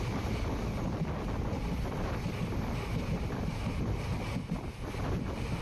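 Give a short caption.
Passenger train running along the track, heard from an open coach door: a steady rumble and rattle of wheels on rails.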